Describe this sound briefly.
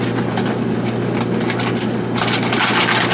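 Plastic Amazon poly mailer bag crinkling and rustling as it is pulled open.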